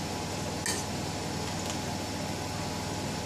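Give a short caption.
Sweetcorn and its hot cooking water poured from a pan into a metal colander.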